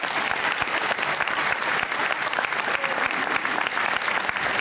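Audience applauding: a steady, dense mass of clapping.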